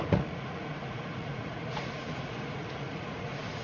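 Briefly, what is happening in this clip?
Cooking at a stovetop: a steady low hum under scattered light clicks of utensils against a pan.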